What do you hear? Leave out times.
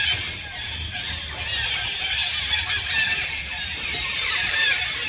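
A chorus of many birds chirping and whistling at once, short overlapping calls going on without a break.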